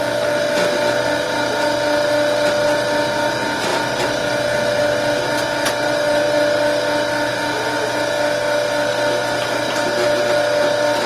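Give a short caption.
Steady hum of a homemade double-capstan torque amplifier running, its belt-driven metal capstans turning continuously, with a few faint ticks.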